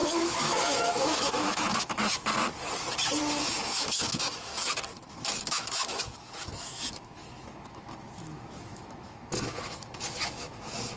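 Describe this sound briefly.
A new truck radiator is slid out of its cardboard box: cardboard and foam packaging rubbing and scraping, with several sharp knocks.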